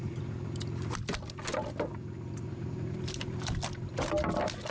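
Boat's outboard motor running steadily, with several sharp knocks and rattles over it, bunched toward the end.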